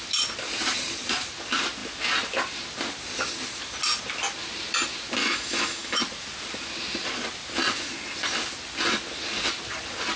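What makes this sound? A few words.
eating cereal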